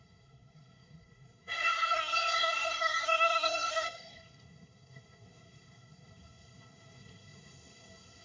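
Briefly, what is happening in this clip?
Narrow-gauge steam locomotive whistle.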